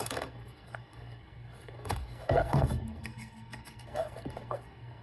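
A few sharp knocks and clicks as small objects are handled and set down on a workbench cutting mat, loudest about two and a half seconds in, with softer ticks after.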